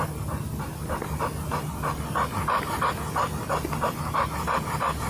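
American Staffordshire Terrier panting hard with its mouth open, a quick even rhythm of about three breaths a second, over a low steady rumble.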